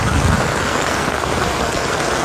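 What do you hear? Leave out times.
Steady heavy rain falling and pattering on surfaces.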